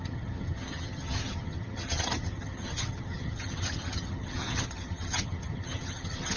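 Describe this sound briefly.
Scissors snipping dry corn leaves: irregular crisp cuts and leaf rustles, sometimes two or three close together, over a steady low hum.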